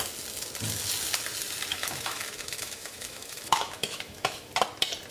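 Food sizzling in a frying pan on a gas stove, with a utensil stirring in the pan. In the second half come a run of sharp clicks and knocks of the utensil against the pan.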